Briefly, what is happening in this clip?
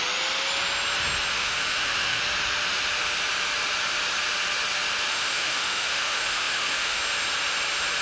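A few light clicks.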